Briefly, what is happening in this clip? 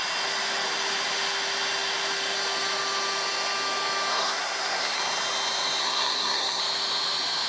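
Shaper Origin handheld CNC router's spindle running while it takes a light finishing pass, shaving about fifteen thousandths of an inch off the edges of a cut. Its high whine drifts down and back up in pitch several times over a steady lower hum.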